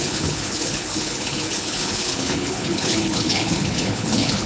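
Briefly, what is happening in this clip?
Kitchen tap running steadily, the stream splashing over hands and mushrooms being rinsed under it.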